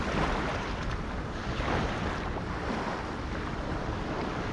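Steady wind rushing across the microphone, with small waves lapping softly in shallow water.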